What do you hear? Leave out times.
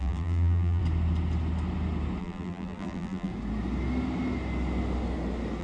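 Automated side-loader garbage truck's diesel engine running as it approaches and pulls up, with three long hisses of its air brakes.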